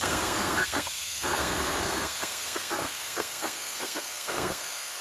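Floodwater rushing along a street in heavy rain: a steady, noisy hiss with uneven surges.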